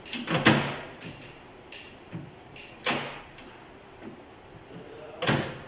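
Sharp plastic clicks and knocks from a microwave oven's door latch and interlock switches being worked by hand, a string of them with the loudest about a second in and another near the end. The door switch is the one suspected of not working.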